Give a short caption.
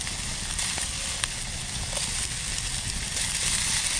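Diced potato and bacon frying in a pan over a campfire.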